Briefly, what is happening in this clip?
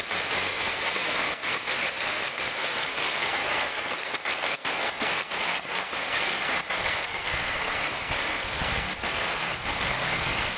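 Heavy typhoon rain pouring onto an asphalt road, a steady dense hiss with many close drop ticks, with runoff water rushing and bubbling up along the roadside gutter.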